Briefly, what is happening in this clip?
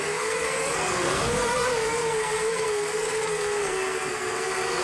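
QAV210 racing quadcopter's four brushless motors and propellers whining loud and close, as heard through the onboard camera, the pitch wandering up and down with the throttle and dipping briefly several times.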